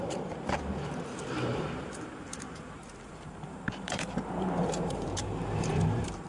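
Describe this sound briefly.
Road traffic passing on a nearby highway, a low rumble that swells and fades as vehicles go by. Over it, a few sharp taps and clicks of boiled quail-egg shells being cracked and peeled on a wooden chopping board.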